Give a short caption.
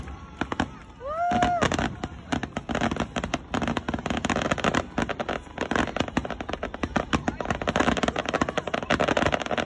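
Aerial fireworks display: a rapid, near-continuous barrage of bangs and crackling shell bursts, with spectators' voices in the crowd.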